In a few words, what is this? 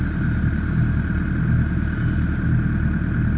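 motorcycle engine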